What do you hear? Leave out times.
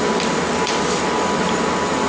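Scissors snipping through a toy's plush fur.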